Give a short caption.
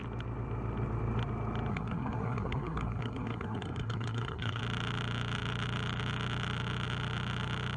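Cruiser motorcycle engine running steadily under way, with road and wind noise on the mount.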